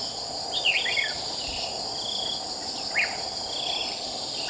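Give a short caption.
Steady high-pitched insect drone.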